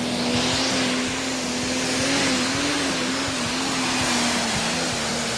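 Single-turbo diesel engine of a Valtra Pro Stock pulling tractor running hard under load as it drags the weight sled, belching black smoke. A steady engine note, wavering slightly midway, with a wide rushing hiss over it.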